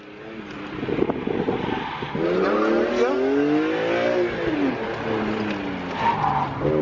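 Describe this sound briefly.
BMW E46 M3's inline-six, running without a muffler, driven hard from inside the cabin.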